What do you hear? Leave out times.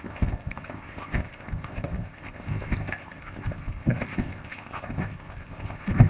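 Double-bladed kayak paddle dipping and pulling through river water, stroke after stroke, with splashing and water sloshing along the kayak's hull.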